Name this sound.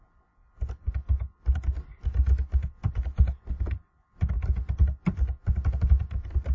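keyboard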